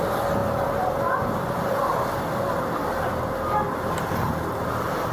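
Tour boat's engine running steadily, a constant hum with a held tone, with faint voices in the background.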